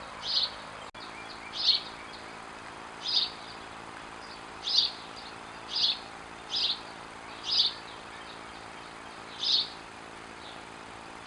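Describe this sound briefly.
A bird chirping over and over.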